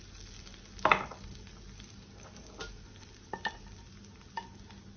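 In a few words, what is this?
sizzling oil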